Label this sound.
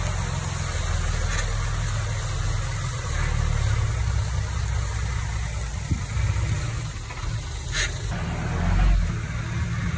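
bulldozer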